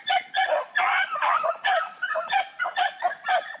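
A pack of rabbit dogs baying on the track of a freshly jumped rabbit: many short, high calls overlapping several times a second.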